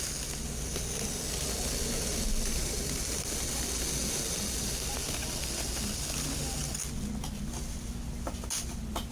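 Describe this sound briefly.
Athearn HO scale GP40X model diesel locomotive running along the track.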